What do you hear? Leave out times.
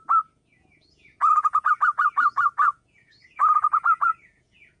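Zebra dove (perkutut) singing.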